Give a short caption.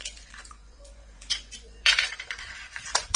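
Raw eggs being cracked one at a time against the rim of a glass mixing bowl: a few sharp taps and clinks on the glass.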